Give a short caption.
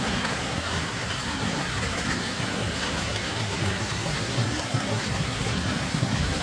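OO gauge Bachmann Ivatt 2MT 2-6-2 tank locomotive running on its new axles and gears, hauling a train of goods wagons: a steady rattle of wheels on the track with small clicks now and then. It is running okay after the repair.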